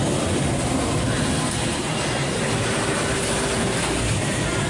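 Steady mechanical rumble and hiss of industrial shop noise.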